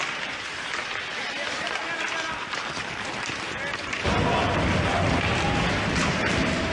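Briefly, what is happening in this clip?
Ice hockey game sound from a broadcast: sticks and puck clacking on the ice amid rink noise, with faint voices.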